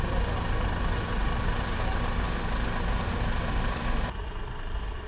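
Mercedes-Benz heavy truck running slowly: a steady low rumble with hiss. A little past four seconds in, the hiss drops away abruptly.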